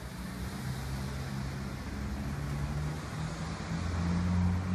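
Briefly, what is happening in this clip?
Road traffic.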